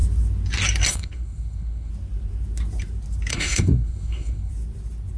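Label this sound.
brake tool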